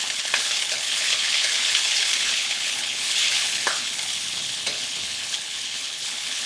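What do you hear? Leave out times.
Diced onion and bell peppers sizzling steadily in hot oil in a wok while being stirred with a spatula, with a few sharp taps of the spatula against the pan.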